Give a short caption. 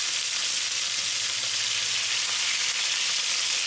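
Whole horse mackerel shallow-frying in hot vegetable oil in a non-stick pan: a steady sizzle, with a few light taps and scrapes of a wooden spatula as the fish are turned over.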